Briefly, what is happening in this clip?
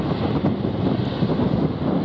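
Boeing 737-800 jet engines running at low taxi power, under heavy, gusting wind buffeting the microphone.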